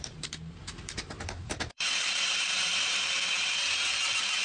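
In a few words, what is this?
hammer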